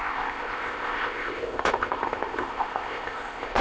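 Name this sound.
whip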